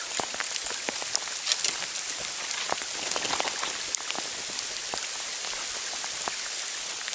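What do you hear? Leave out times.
Rain mixed with sleet falling: a steady hiss dotted with many sharp, irregular ticks of drops striking close by.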